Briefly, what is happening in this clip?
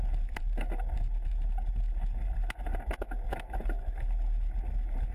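Mountain bike riding over a bumpy dirt trail: a steady low rumble of wind buffeting the action camera's microphone and tyres on the ground.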